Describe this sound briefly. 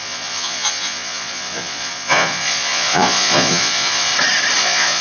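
Ginger-garlic paste sizzling as it fries in hot butter and oil in a stainless steel pan.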